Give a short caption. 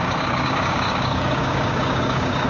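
Diesel engine of a Volvo heavy-duty highway tractor running steadily with a low hum.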